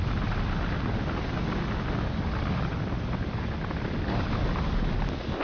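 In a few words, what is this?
wind noise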